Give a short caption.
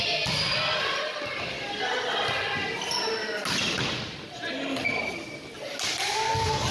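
Indoor volleyball play on a wooden gym floor: a series of sharp smacks as the ball is hit and bounces, with players' voices and short high sneaker squeaks, all echoing in the hall.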